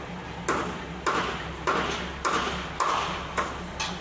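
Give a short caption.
A passing train's wheels clanking over rail joints.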